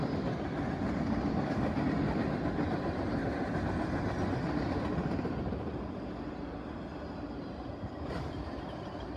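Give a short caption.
Freight train of boxcars and tank cars rolling past close by: a loud, continuous rumble and rattle of steel wheels on the rails that swells and eases as the cars go by.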